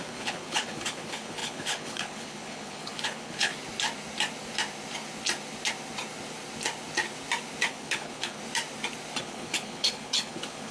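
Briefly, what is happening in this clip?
Kitchen knife tapping and clicking against a cutting board during fish preparation.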